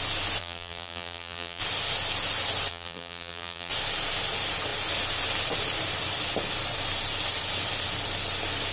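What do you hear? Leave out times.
Chopped spinach leaves, with onion, mustard seeds and urad dal, frying in hot oil in a pan: a steady sizzling hiss as the wet leaves wilt.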